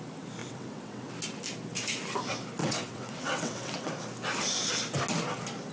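Young American pit bull terrier making a string of short whines and yips, starting about a second in, with two sharp knocks among them, the louder one past halfway.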